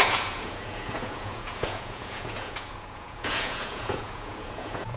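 Steel pipe clamps being hung into spring clips on a wall rack: a sharp metal clack about a quarter second in, a few lighter knocks, and a brief scraping rush about three and a half seconds in.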